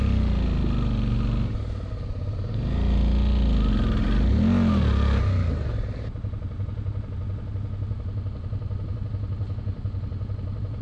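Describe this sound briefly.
Suzuki V-Strom's V-twin engine running at low speed off-road.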